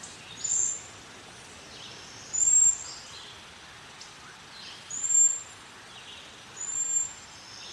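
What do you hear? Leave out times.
Cedar waxwings giving their very high, thin calls.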